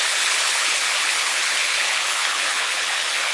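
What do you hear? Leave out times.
Fried rice sizzling steadily in a frying pan on a propane camp stove, just after honey garlic sauce has been poured in, with a few faint pops. The sizzle eases slightly as it goes.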